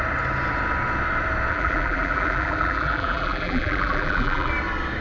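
Radio-controlled construction model machine running: a steady whine with a low hum underneath that dies away about three seconds in.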